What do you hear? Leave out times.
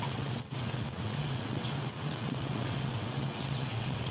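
Small songbirds giving brief, very high chip notes at irregular intervals.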